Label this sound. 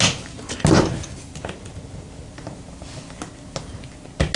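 phone prying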